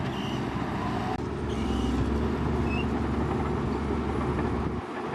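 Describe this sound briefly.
Shantui DH17C2 bulldozer running under load while pushing sand: a steady engine rumble mixed with track and machinery noise.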